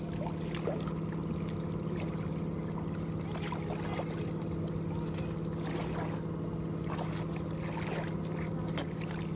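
An engine running steadily at one low pitch, over scattered small splashes and slaps of small fish flapping in a wet mesh net.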